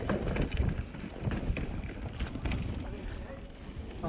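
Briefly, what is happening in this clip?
Mountain bike rolling fast down a dirt singletrack: tyre noise and the bike rattling over rough ground, with many small clicks and knocks and wind buffeting the microphone.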